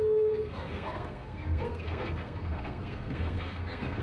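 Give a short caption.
Low, steady rumble of a moving passenger vehicle heard from inside, with rattles and knocks.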